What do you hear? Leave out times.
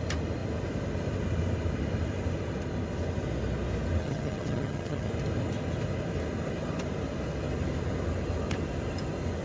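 Steady low rumble of street noise, with a few sharp clicks of a metal spatula on an iron griddle.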